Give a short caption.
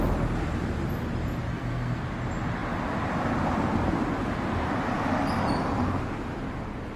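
Distant road traffic.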